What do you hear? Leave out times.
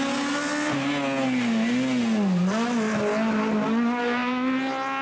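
Fiat 127 Sport rally and hillclimb cars' small four-cylinder engines revving hard through the gears. The pitch climbs and drops sharply at each gear change and when lifting off for bends, with several cars heard in turn.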